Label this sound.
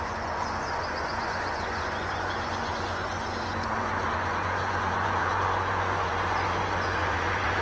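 vehicle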